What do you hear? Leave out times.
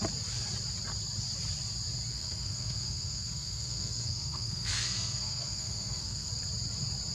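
Steady high-pitched drone of forest insects, in two even bands that never let up, over a low background rumble.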